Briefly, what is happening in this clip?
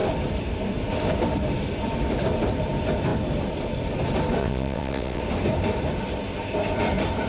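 A 260 Series narrow-gauge electric train running, heard from its cab: a steady rumble of wheels on the rails, with occasional clicks as the wheels pass rail joints.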